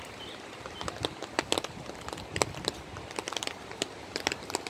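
Rain: irregular sharp ticks of drops landing close by, over a steady hiss.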